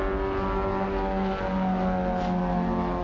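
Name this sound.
race car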